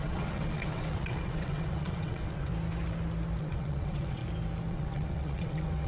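Wooden spoon stirring a thick pot of red beans, meat and diced potato, wet stirring sounds with a few light clicks, over a steady low hum.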